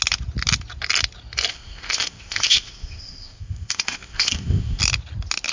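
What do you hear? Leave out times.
Pressure flaking of a stone point: a hand-held flaker is pressed against the stone's edge over a leather hand pad, giving about a dozen irregular sharp clicks and snaps as small flakes pop off.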